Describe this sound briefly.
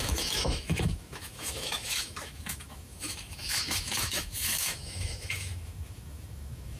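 Match Attax football trading cards being handled and slotted into the plastic pockets of a collector's binder: irregular faint rustling and crinkling with a few sharper clicks.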